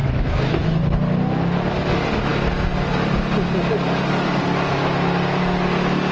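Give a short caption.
Willys wagon's engine pulling through a deep mud hole.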